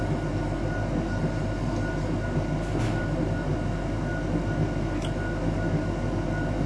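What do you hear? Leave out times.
LG heat pump tumble dryer running: a steady mechanical hum and rumble from its compressor, fan and turning drum, with a few faint clicks.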